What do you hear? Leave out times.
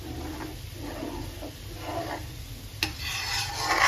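Metal spatula stirring and scraping melting butter around a kadhai as it bubbles and cooks down into desi ghee.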